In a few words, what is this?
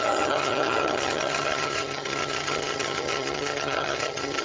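drill press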